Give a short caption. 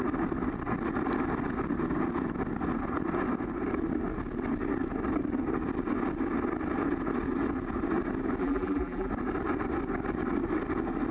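Steady, unchanging muffled rumble and hiss picked up through the sealed waterproof housing of a sled-mounted action camera, with no clear dog or voice sounds standing out.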